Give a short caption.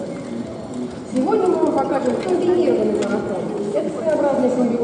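Voices talking in a large indoor hall, with a single horse trotting in harness on sand, pulling a light carriage.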